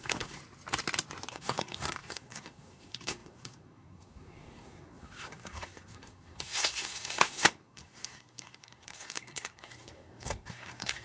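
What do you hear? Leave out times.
Handling of Pokémon trading cards, plastic card sleeves and a foil booster-pack wrapper.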